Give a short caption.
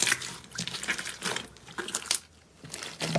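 Hands kneading, squeezing and stretching slime: a steady run of wet squelches, sticky clicks and crackling pops.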